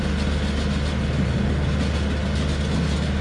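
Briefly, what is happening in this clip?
New Holland Boomer 50 compact diesel tractor running steadily under load while driving a mini round baler through windrowed hay.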